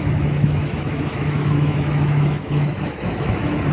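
Bombardier rubber-tyred automated metro train moving slowly past, with a steady low electric hum and rolling noise. The hum drops out briefly a couple of times a little past the middle.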